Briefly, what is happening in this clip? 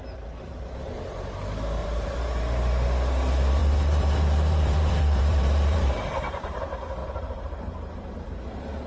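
Mahindra Thar's engine revving under load while the SUV is stuck on the crest of a dirt mound.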